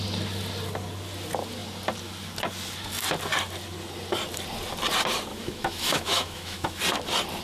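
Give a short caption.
Knife cutting on a wooden cutting board: irregular knocks and scrapes, with a low steady hum underneath.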